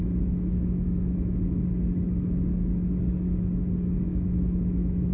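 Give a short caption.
Airbus A320 cabin noise in flight: a steady rumble of the engines and rushing air.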